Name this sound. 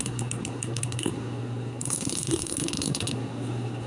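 comb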